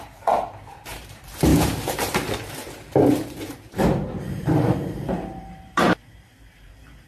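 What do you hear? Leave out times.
Kitchen handling sounds: scattered knocks and clicks of a plastic cup and lid.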